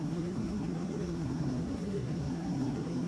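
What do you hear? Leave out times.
Cabin noise of a De Havilland Canada Dash 8-400 turboprop in flight, heard inside the cabin beside the propeller: a steady drone from its engines and propellers.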